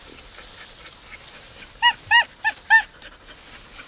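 Beagle-type hunting dog barking at game cornered in a hole: four quick, high yelps close together about two seconds in.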